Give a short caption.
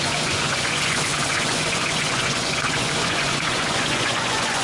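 Hot oil crackling and sizzling steadily as battered tempura deep-fries in a street-stall fryer, with a low steady hum underneath.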